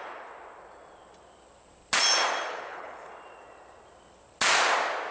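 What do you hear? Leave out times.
Steel gong target struck by .22 LR bullets from a Phoenix Arms HP22A pistol.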